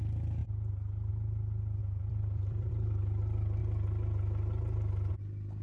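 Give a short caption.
Yamaha 115 hp four-stroke outboard motor idling steadily on flushing muffs, during a test run of its newly replaced water pump.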